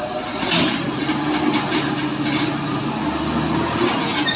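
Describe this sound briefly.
Heavy-vehicle recovery work.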